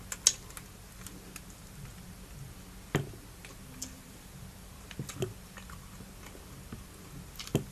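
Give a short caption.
Eating with the hands: scattered light clicks and taps, about a dozen, as fingers pick at a fried fish on aluminium foil and at a tomato-and-onion salad in a clay bowl.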